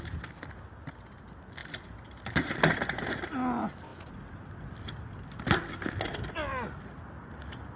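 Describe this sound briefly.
A 26-inch mountain bike clattering down onto asphalt over and over as barspin attempts fail.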